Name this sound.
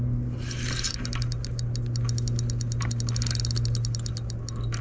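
fishing reel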